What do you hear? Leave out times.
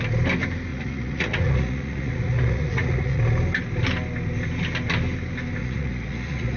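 JCB 3DX backhoe loader's diesel engine running steadily under load while the backhoe digs, with irregular scraping clatters as the bucket teeth break into dry, stony soil.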